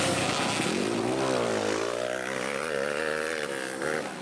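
Two grasstrack racing motorcycles with engines revving hard and close together. The pitch rises and falls again and again as the riders work the throttle through a bend.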